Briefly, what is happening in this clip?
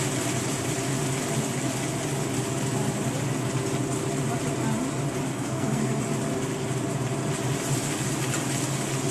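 Shrimp and lily bulb petals frying in oil in a wok, a steady sizzle under a constant mechanical hum.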